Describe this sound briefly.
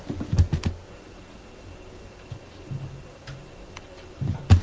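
A cat batting and pouncing on a small fabric toy on the floor.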